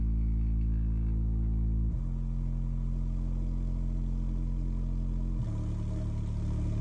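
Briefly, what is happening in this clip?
Subwoofer in a carpeted ported box playing a hip-hop track at high volume.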